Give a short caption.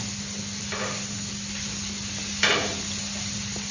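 Chicken pieces sizzling in a frying pan on a gas stove.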